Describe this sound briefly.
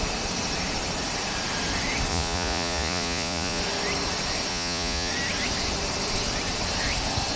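Outdoor ambience.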